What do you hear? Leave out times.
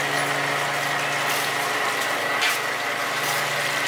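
Steady motor hum with a high whine, from the fryer's oil purifier pump, over hot frying oil churning and sizzling in a steel wok.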